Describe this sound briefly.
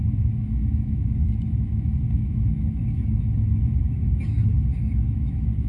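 Steady low rumble inside the cabin of a Boeing 777-200 airliner descending on approach: engine and airflow noise heard at a window seat, even in level throughout.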